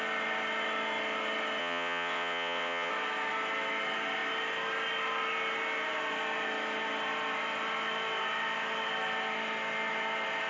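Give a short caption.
Electric chilli grinder (pulverizer) running steadily.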